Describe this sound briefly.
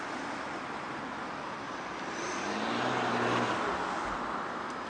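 Street traffic: a steady hum of passing cars.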